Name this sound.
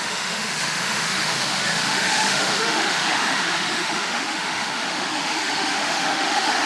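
traffic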